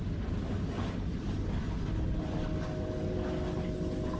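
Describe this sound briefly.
Wind buffeting the microphone as a steady low rumble.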